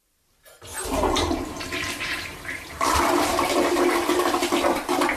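Toilet flushing in a small bathroom: after about a second of silence, a rush of water starts, surges louder about halfway through, and drains away near the end.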